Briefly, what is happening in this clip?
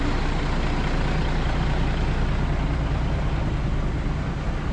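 Diesel railcar engine running steadily.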